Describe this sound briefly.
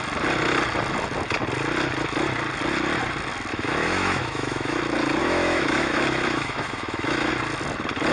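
Dirt bike engine running while riding a rough trail, the engine note repeatedly rising and falling as the throttle opens and closes, with frequent clattering knocks from the bike over bumps.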